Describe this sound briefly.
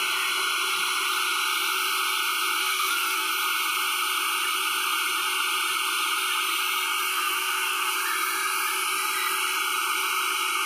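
Electric diamond core drill running steadily as its water-cooled core bit cuts through the reinforced-concrete wall of a water tank: a steady whine over a hiss.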